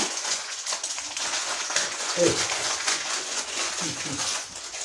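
Food sizzling and crackling in a hot pan on the hearth as it is stirred with a spatula; the sizzle eases off near the end.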